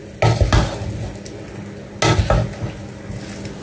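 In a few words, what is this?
stirring spoon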